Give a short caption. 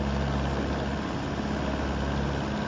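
Champ light aircraft's piston engine and propeller idling at low power, heard from inside the cabin, with the engine note shifting slightly now and then.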